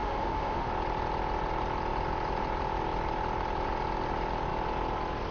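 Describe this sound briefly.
Portable electric air compressor running steadily while inflating an SUV tyre through its hose.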